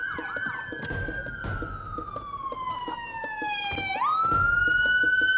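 Police car siren: a few quick yelps, then a long wail that falls slowly in pitch, sweeps quickly back up and holds high, growing louder as it comes in.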